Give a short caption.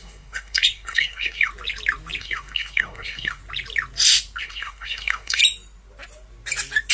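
Budgerigar chattering in a rapid, unbroken run of short chirps and clicks, with a few louder squawky calls mixed in.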